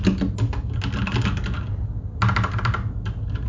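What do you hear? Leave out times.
Steady typing on a Royal Kludge G87 mechanical keyboard with red, non-clicky switches, close-miked.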